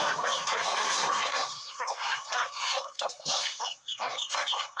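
Caged chickens clucking over food: many short calls, several a second, each dropping quickly in pitch. The birds are excited and clamouring to be fed.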